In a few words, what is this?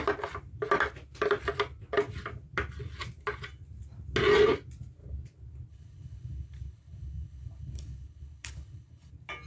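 spoon scraping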